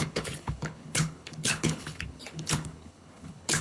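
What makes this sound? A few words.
slime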